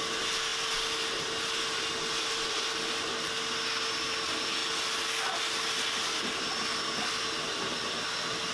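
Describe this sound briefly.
Vacuum cleaner switched on, its motor spinning up at once and running steadily with a loud rush of air as the hose sucks dirt and debris out of the car's taillight recess.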